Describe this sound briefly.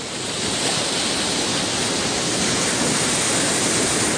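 Ocean surf breaking on a beach.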